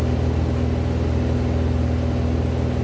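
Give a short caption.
Piston engine and propeller of a high-wing light aircraft running steadily at takeoff power, heard from inside the cabin during the takeoff run and climb-out.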